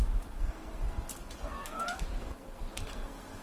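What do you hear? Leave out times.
Cat scratching in the litter of a plastic litter box, a few short dry scratches.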